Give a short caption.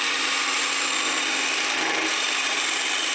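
A few light clicks of wood being handled.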